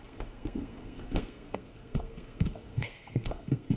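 A run of irregular sharp plastic clicks and knocks, with the loudest about one and a half seconds in and again near three seconds, as the Vitamix blender's lid is handled and fitted onto the container.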